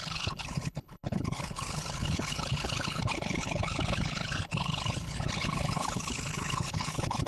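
Hand fretsaw with a fine 3/0 Superpike blade cutting a pattern in thin mahogany: a quick run of short rasping saw strokes, with a brief break about half a second in.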